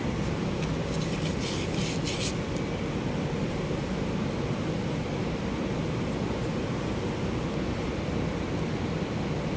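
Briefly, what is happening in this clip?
A steady low rumbling noise.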